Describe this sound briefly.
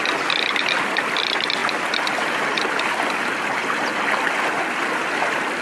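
Steady rush of running water, with short rattling bird calls breaking in a few times.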